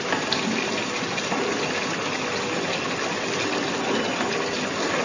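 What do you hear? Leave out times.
Goat meat in spice paste sizzling and bubbling steadily in a non-stick pan as it is fried down, with a wooden spatula stirring it and giving a few light scrapes and taps. The oil is separating from the masala, the sign that it is well fried.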